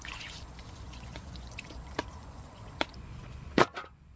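Water poured from a mug trickles and splashes over a whole raw chicken as it is rinsed by hand. A few sharp knocks come through, the loudest about three and a half seconds in.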